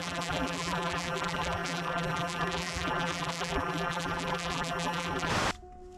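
Mountain river rushing over boulders in rapids: a steady, loud rush of white water that cuts off suddenly about five and a half seconds in, leaving faint steady tones.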